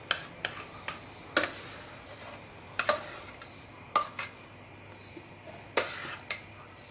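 A utensil scraping thick pastry cream out of a metal saucepan into a dish, with about a dozen irregular clinks and scrapes against the pot; the sharpest come about a second in and near the end.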